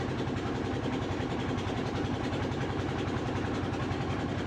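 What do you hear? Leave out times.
An engine running steadily at one constant speed: a low drone with a fast, even pulse that does not change.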